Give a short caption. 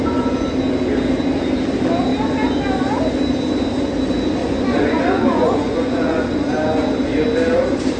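Steady mechanical hum of a supermarket bakery's equipment and ventilation.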